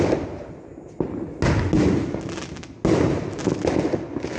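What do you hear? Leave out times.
Fireworks exploding overhead: a dozen or more sharp bangs at irregular intervals, some in quick pairs, each trailing off in a fading echo.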